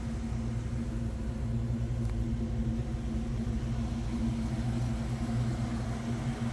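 Custom 1940s Chevrolet pickup's engine idling steadily.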